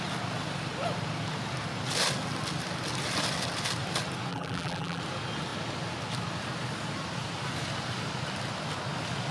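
Steady outdoor background noise, a low hum under an even hiss, with a few short noises on top, the loudest about two seconds in.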